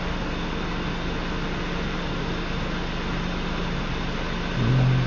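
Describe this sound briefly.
Two electric fuel pumps running together with a steady hum as the fuel system is primed and brought up to pressure.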